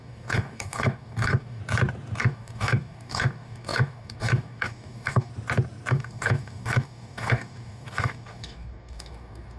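Kitchen knife slicing an onion on a plastic cutting board: a steady run of sharp knocks, about two a second, that stops about eight seconds in.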